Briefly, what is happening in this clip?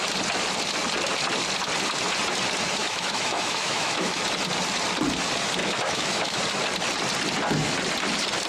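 Hail and heavy rain pelting down on asphalt and grass: a dense, steady hiss with a few sharper knocks of single stones striking.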